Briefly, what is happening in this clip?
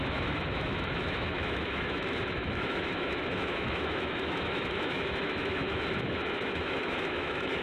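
Freight train of covered coal wagons passing close by behind SNCB class 13 electric locomotives: a loud, steady rolling noise of wheels on rail.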